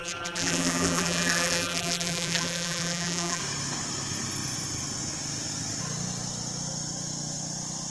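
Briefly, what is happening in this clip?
Insects trilling steadily in a high-pitched chorus.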